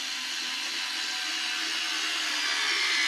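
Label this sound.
cordless screwdriver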